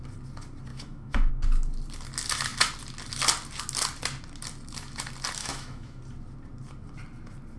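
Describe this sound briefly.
Plastic hockey card pack wrappers being torn open and crinkled by hand, in three bouts of crackling with quieter card handling between them. Each bout begins with a soft bump.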